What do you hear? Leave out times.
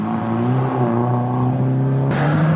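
Autocross car engines revving hard through a gravel corner, their pitch rising and falling with each throttle change.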